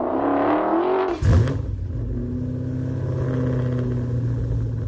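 Dodge Challenger SRT Demon's supercharged V8 exhaust revving, its pitch climbing for about a second and a half. It breaks off in a brief loud burst a little under one and a half seconds in, then settles into a steady, deeper exhaust note that holds.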